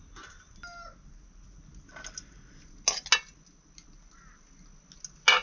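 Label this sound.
rooster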